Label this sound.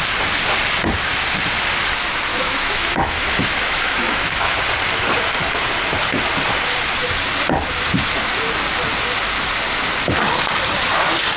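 griddle frying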